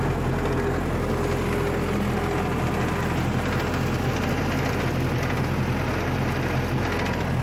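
Old Deutz tractor's diesel engine running steadily while mowing grass with a rear-mounted rotary slasher.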